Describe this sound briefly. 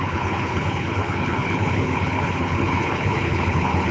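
Rice combine harvester running steadily while it cuts rice, with engine and machinery noise throughout.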